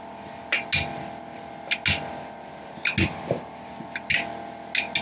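Rolling pin rolling out Danish pastry dough, giving irregular clicks and knocks, about one or two a second, some with a dull low thud.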